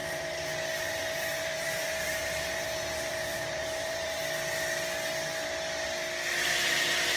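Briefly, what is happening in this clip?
Greenworks electric pressure washer running with a steady whine while its foam lance sprays a hissing jet of foam onto a car's body.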